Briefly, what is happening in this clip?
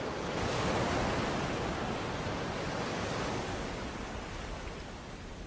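Sea surf: waves breaking and washing in, swelling and fading in long, slow surges.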